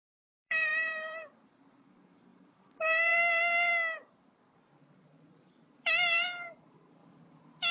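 A domestic cat meowing four times, each meow about a second long and fairly level in pitch, the second the longest. A faint low background hum runs under the calls and cuts off suddenly with the last one.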